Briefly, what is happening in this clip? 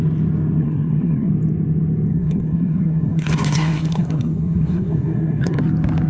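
A motor humming steadily at one unchanging pitch, with short noisy bursts of splashing and handling over it.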